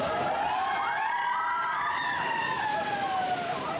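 Several voices giving long cries that rise and then fall back in pitch, overlapping one another, from riders in a dark ride boat.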